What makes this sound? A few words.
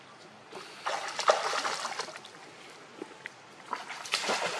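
water splashing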